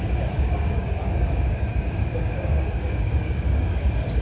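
CRRC Qingdao Sifang/Kawasaki T251 metro train moving along the platform behind the platform screen doors: a steady low rumble with a faint steady whine.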